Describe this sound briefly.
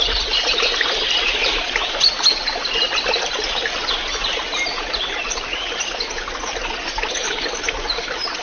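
Rain falling steadily, with water running and trickling, at an even level throughout. Faint short high chirps come and go over it.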